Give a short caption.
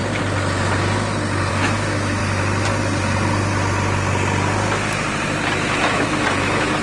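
JCB backhoe loader's diesel engine running steadily under work.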